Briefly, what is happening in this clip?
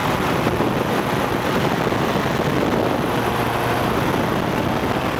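Powered parachute's engine and propeller running steadily in flight, heard from the cart.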